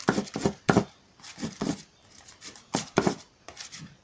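A hand squishing and working a wet slime mixture of body wash, salt and shaving cream on a paper plate: short sticky squelches and slaps in an irregular run, about two a second.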